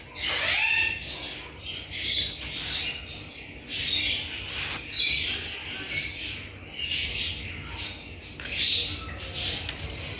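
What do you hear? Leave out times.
Steel knife and metal spatula scraping as they spread minced shami kebab mixture onto soft buns over a wooden cutting board, in a string of short scraping strokes.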